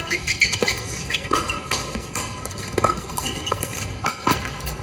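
Pickleball paddles striking a hard plastic ball in rallies on several courts: sharp pops at an irregular pace, about one to two a second. The loudest hit comes about four seconds in.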